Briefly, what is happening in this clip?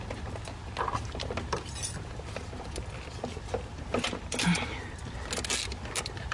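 Metal hand tools clinking and clicking as a 13 mm socket and wrench are sorted out and fitted to a bolt.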